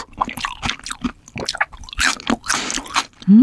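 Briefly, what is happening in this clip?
Close-up mouth sounds of a person chewing raw octopus tentacles and squid.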